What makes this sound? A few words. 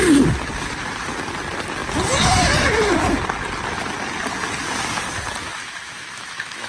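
tent zipper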